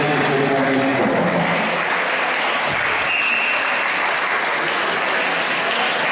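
Spectators applauding the end of a freestyle wrestling bout, with a few voices shouting in the first second or so.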